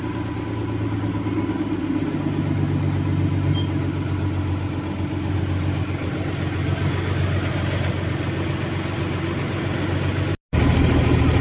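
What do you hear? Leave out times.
Boat engine running steadily, heard from on board the moving boat.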